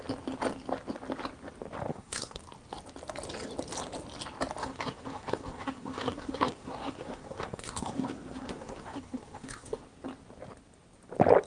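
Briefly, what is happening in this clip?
Close-miked eating sounds of spicy stir-fried fire noodles.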